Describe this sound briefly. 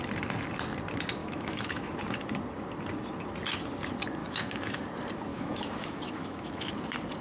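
Plastic parts of a transforming VF-1A Valkyrie figure clicking and knocking as armour pieces are handled and fitted onto its legs.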